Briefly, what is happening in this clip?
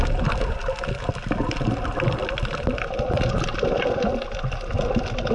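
Water bubbling and sloshing around an action camera held by a snorkeler underwater, with a low rumble.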